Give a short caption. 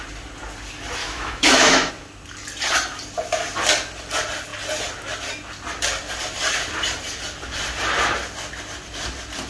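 Steel shovel scraping across a concrete floor as it turns a wet cement mix.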